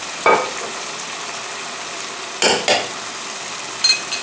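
Food sizzling steadily in hot pans, with a spatula stirring and scraping against the pan a few times: once about half a second in, twice in quick succession near the middle, and once near the end.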